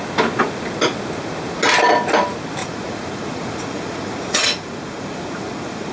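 Kitchenware being handled on a countertop: a few light clicks, then a louder cluster of sharp clinks with a brief ring about two seconds in, and one more clink a couple of seconds later.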